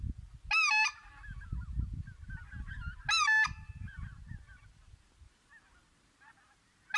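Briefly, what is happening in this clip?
Goose call blown to lure flying geese.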